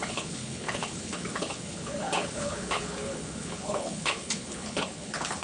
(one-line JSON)
{"title": "A-JIANG eel noodle阿江鱔魚 - Stir frying sound", "date": "2014-03-23 17:18:00", "description": "The cook stir and fry the eel. 鱔魚意麵快炒聲", "latitude": "23.00", "longitude": "120.20", "altitude": "7", "timezone": "Asia/Taipei"}